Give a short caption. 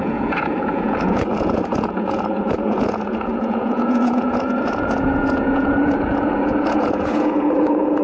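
Electric bike's motor whining steadily.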